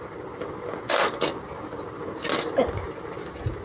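Sharp clicks of plastic Lego pieces: one loud click about a second in, a smaller one just after, and a couple more around two and a half seconds in, as a homemade Lego spinning top is handled and set spinning on a Lego baseplate.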